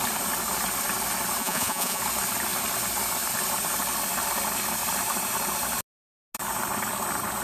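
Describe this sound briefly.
Pot of rice and black beans at a steady rolling boil, bubbling and hissing evenly.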